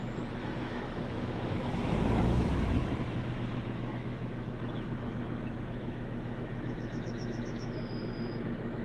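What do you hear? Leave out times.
SU42 diesel locomotive approaching slowly with its engine running in a steady low hum.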